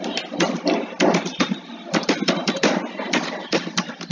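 Computer keyboard being typed on: irregular key clicks, about four a second, after a brief pause at the start.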